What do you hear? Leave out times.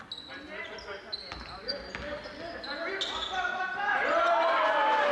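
Basketball game play echoing in a sports hall: a ball bouncing on the court, sneakers squeaking and players calling out.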